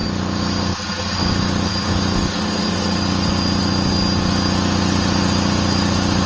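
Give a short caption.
John Deere 6068 6.8-litre inline-six turbo diesel idling steadily just after a cold start.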